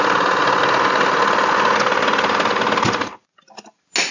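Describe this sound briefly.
Metal lathe running steadily as steel spring wire winds onto a rod held in the chuck, forming a compression spring.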